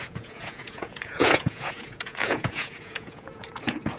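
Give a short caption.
Close-miked eating of soft yogurt-soaked dahi vada topped with crunchy sev: chewing and mouthfuls taken off spoons, with spoons scraping and tapping on the plates in short, irregular sounds.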